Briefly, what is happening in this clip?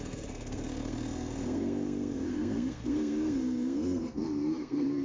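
Dirt bike engine running under load on a trail ride, the revs rising and falling as the throttle is worked.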